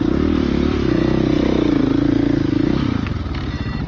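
Dirt bike engine running under a rider on a trail, its pitch rising and falling as the throttle opens and closes.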